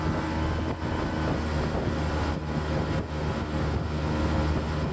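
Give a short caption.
SJX 2470 jet boat running under way, its engine drone heard from inside the cabin over a steady rush of noise.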